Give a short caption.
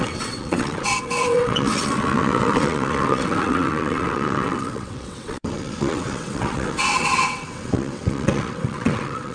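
Electric trolley car rolling past on its rails, with a steady run of wheel noise.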